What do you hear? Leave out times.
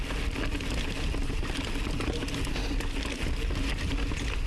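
Mountain bike descending a dirt trail at speed: wind rushing over the action-camera microphone with a steady low rumble, knobby tyres rolling over loam and rocks, and the bike rattling with many small clicks and knocks.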